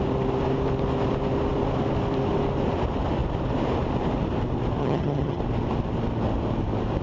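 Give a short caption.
Motorcycle engine running at road speed.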